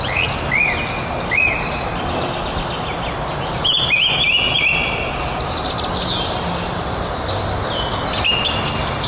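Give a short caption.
Wild birds chirping and calling outdoors.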